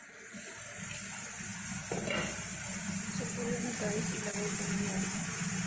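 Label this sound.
frying pan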